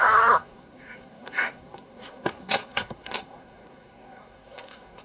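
A woman's strangled scream while held by the throat, cutting off about half a second in, followed by a few short cries and several sharp cracks between about one and three and a half seconds in.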